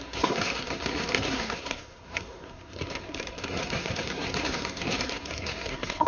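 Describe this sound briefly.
Industrial sewing machine stitching back and forth across overlapped elastic, running in several short bursts with brief pauses as the seam is backstitched.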